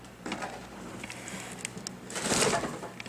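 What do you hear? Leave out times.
Handling noises at a repair bench: a few short knocks and rustles as test probes and tools are set down.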